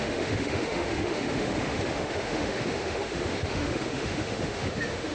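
Sea surf on a shallow sandy beach: a steady wash of small breaking waves, with some wind buffeting the microphone.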